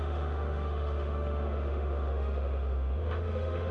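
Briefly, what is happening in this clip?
Case IH Magnum 7230's six-cylinder turbo diesel running steadily at high revs, loaded by a heavy pulling sledge.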